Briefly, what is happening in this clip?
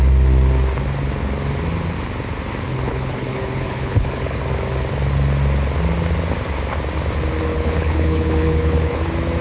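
Film score on a worn early-1930s optical soundtrack.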